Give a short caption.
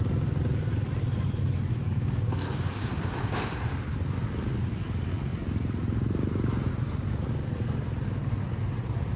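Street traffic around a roundabout: a steady rumble of passing motor vehicles.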